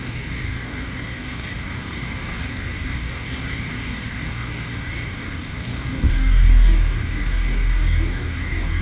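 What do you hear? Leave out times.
Steady drone of a DC-3's twin radial engines heard inside the cabin.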